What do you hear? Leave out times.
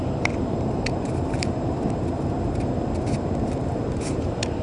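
Steady road and engine noise inside a car cabin at highway speed, with a scattering of light, sharp clicks and rubbing from the camera being handled.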